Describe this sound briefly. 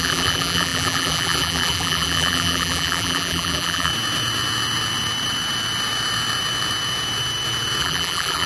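Military helicopter's turbine engine running steadily while it stands on the ground, a continuous high whine over a rushing noise.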